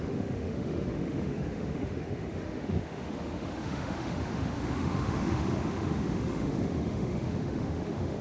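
Sea surf breaking and foamy wash running up over a sand-and-pebble shore, swelling about halfway through as a wave washes in, with wind buffeting the microphone.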